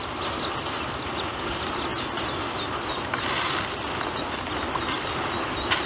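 Ducklings peeping faintly over a steady background hiss. Grain feed is scattered into a plastic basin twice, about three and a half and five seconds in, each time as a short rattling burst, and there is a sharp tick just after.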